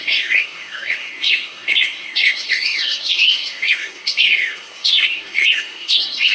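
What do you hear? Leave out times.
Small birds chirping.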